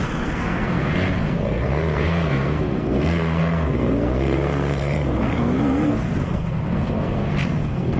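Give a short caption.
2017 KTM 250 EXC two-stroke enduro bike engine at racing speed, close to the camera.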